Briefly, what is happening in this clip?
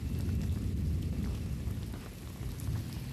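Rain falling steadily.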